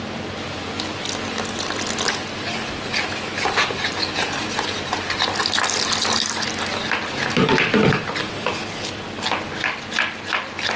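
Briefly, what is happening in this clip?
Metal spoon stirring rice-flour batter in a plastic bowl.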